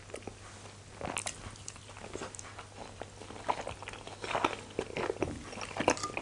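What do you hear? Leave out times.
Close-miked chewing of steamed chicken momo dumplings in tomato chutney: soft wet mouth sounds, lip smacks and small clicks, with a few louder, longer wet bursts spread through. A faint steady low hum runs underneath.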